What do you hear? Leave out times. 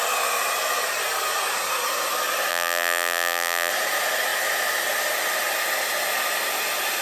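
Hand-held hair dryer running steadily on high, blowing air across wet poured acrylic paint on a canvas, its tone shifting slightly now and then.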